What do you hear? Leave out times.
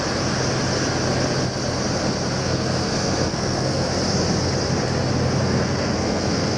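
Diesel semi-truck engine idling steadily, a constant low hum with a steady hiss above it.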